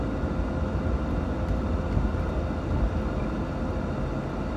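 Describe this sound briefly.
Cabin sound of a 1989 Mercedes-Benz 560 SEL driving: steady low rumble of its 5.6-litre V8 and tyres on the road.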